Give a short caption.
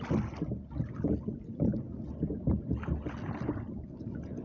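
Water slapping and lapping against the hull of a small outrigger boat drifting on choppy sea, in irregular knocks and splashes over a steady rumble of wind on the microphone.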